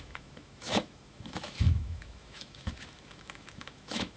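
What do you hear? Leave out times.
Thick chocolate-brown butter slime being pressed and squeezed by hand, giving short, sharp crackles at irregular intervals, in clusters.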